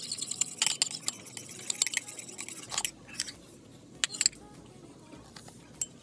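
Metal utensil clinking against a ceramic bowl while stirring a thick shampoo-and-salt mixture: scattered sharp clinks, most of them in the first three seconds, with a few more about four seconds in.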